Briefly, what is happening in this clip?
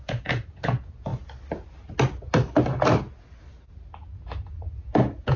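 Makeup tools and containers being put down, picked up and opened on a vanity table.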